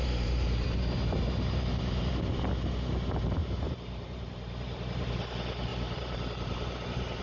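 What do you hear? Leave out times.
Fishing boat's engine running steadily, a low hum.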